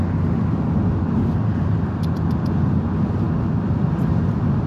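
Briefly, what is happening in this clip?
Steady engine and road noise heard from inside a truck cab cruising at motorway speed.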